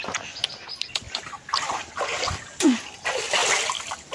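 Pond water splashing and sloshing as a wicker basket of broken crabs is dunked and swished to wash the mud out of them. A few sharp clicks and knocks come before the splashing begins.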